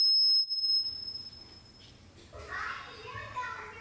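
A high-pitched single-tone squeal of microphone feedback through a PA system. It is very loud for about half a second at the start, then fades out at about two seconds.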